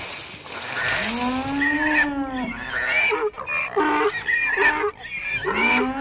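A big water splash, then farm-animal cries: two long calls that rise and fall, with short honking squeals between them.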